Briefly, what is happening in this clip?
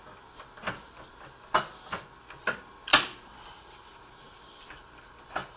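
Irregular metallic clicks and clunks from the gear-shift levers and headstock gears of a 1953 LeBlond Dual Drive lathe being worked by hand.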